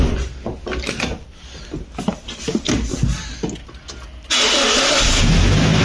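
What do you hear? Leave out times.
Car door handling and a few knocks as someone climbs into the driver's seat.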